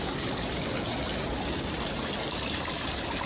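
Water spilling down a stepped stone fountain into a shallow pebbled pool: a steady trickle and splash.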